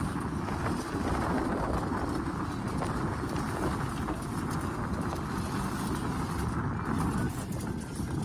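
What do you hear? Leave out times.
A sailboat's mainsail being lowered: the sail cloth flaps and rustles in the breeze, with wind buffeting and irregular knocks.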